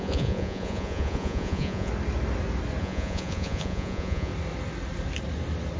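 Low, steady outdoor background rumble with a few faint, short clicks scattered through it.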